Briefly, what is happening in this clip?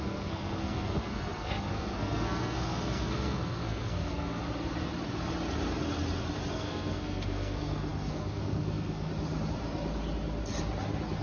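A steady low engine drone, running throughout.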